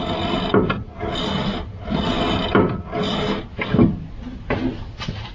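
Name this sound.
clutch pedal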